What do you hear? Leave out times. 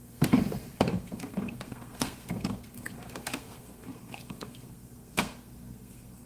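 Aluminum parts on wire hangers being moved about in a plastic bin of caustic soda solution that is stripping their anodizing.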